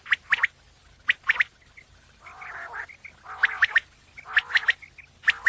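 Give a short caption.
Common quail calling over and over.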